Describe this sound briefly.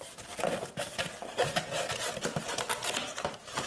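Cardboard shipping box being opened by hand: irregular scraping, tapping and knocking of the flaps, with rustling of the packaged items and cards inside.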